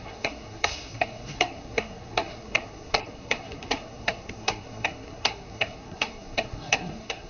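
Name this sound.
clock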